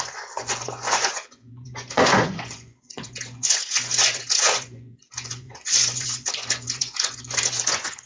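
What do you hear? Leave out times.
Crinkling and rustling of trading-card foil packs and box packaging as a hockey card box is opened and its packs are pulled out and stacked.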